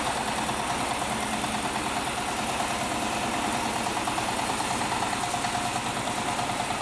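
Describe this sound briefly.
Diesel engine of a mini loader tractor idling steadily, with a fast, even beat.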